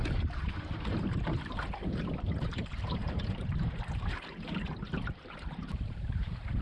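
Wind buffeting the camera microphone over water rushing and splashing along the hull of a cedar strip sailing canoe moving through choppy water, with irregular small splashes.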